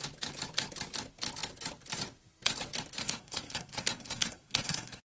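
Manual typewriter keys clacking in quick succession, with a short pause about two and a half seconds in. The typing stops abruptly a little after five seconds in.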